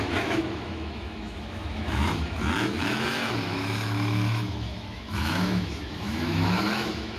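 Monster truck's supercharged V8 revving hard again and again, its pitch climbing and falling in quick runs, with a steadier held note around the middle.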